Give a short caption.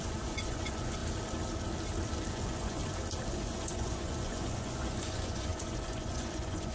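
Steady kitchen background noise, an even hiss with a faint hum.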